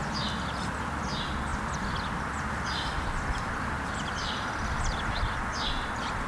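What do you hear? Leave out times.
Outdoor ambience: a small bird chirping again and again.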